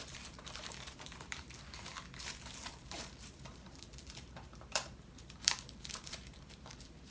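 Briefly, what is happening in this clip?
Plastic wrapping on a Blu-ray package being torn and crumpled by hand.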